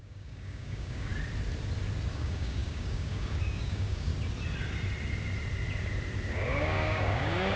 Arona. Chainsaws and green woodpecker
Morning in a chestnut grove. Nearby the workers are cutting trees with chainsaws.